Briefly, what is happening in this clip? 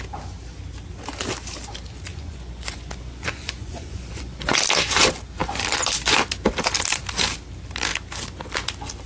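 Irregular crackling and crunching as a hand presses a soft blue gel-like mass through a round metal grid.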